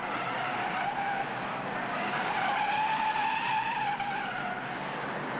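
Race cars running at speed around the track: a sustained, steady note that rises slowly and then eases back down near the end.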